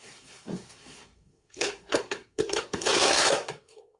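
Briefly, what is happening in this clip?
Rubber-band-powered Nerf Dog tennis ball launcher being reloaded, cocked and fired.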